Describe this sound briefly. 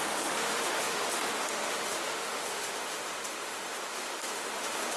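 Gentle, light rain falling steadily: an even hiss of rain with scattered single drop ticks.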